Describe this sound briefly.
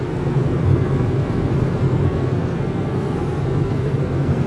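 Steady engine and road noise inside a car's cabin as it drives in slow city traffic.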